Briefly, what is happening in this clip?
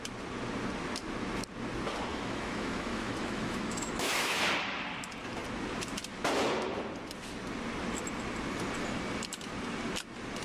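Gunshots echoing through an indoor shooting range, about half a dozen loud shots at uneven intervals, each with a long echo, over a steady background hum. Between the shots come small clicks of cartridges being pressed into a rifle magazine.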